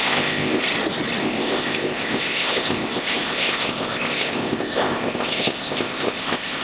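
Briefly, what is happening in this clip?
Passenger train on the move, heard from an open coach window: a steady rush of wind and rail noise, with the drone of the hauling diesel locomotive's engines beneath.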